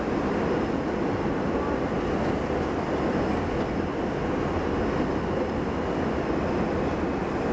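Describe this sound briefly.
An R160 subway car running along the track, heard from inside the car: a loud, steady rumble and rattle of wheels on rails, with a faint high whine.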